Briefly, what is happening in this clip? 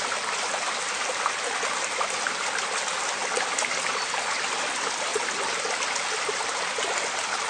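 Small forest stream trickling over stones: a steady rush of water with small splashes scattered through it.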